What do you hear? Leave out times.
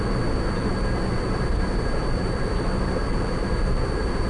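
Steady background noise: a low rumble and hiss that holds level throughout, with a faint steady high-pitched whine and no distinct events.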